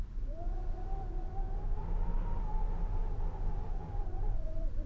Windy Weather, North Atlantic Ocean - Wind
High winds outside causing air blowing under my cabin door during a transatlantic crossing.
MixPre 3 with 2 x Beyer Lavaliers